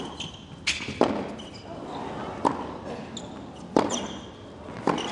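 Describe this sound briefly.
Tennis rally on a hard court.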